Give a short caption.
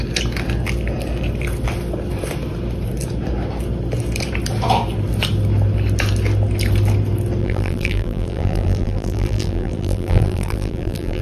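A person chewing and crunching crispy air-fried chicken wings, with irregular sharp crunches over a faint low hum.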